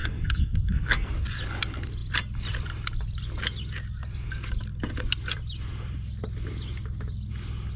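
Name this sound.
tools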